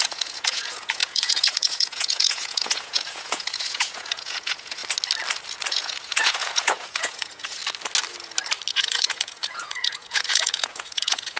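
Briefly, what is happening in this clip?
Dry crackling and crinkling with scattered small clicks, as the cover of an old Rover P6 seat is prised off by hand and its perished foam crumbles.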